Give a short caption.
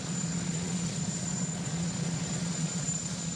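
Marine One, a Sikorsky VH-3D Sea King helicopter, running on the ground with its turbine engines going: a steady high whine over a constant low drone.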